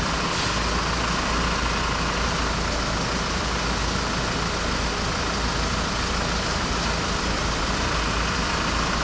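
Flatbed truck engine idling, a steady low rumble, with a single sharp knock near the end.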